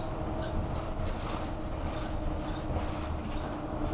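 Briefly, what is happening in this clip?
Interior of a Renault R312 city bus on the move: the low engine and road rumble runs steadily under a constant whine.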